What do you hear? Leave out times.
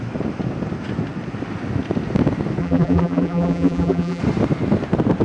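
Wind buffeting the microphone on the open top deck of a moving bus, a loud gusting rumble that swells and falls.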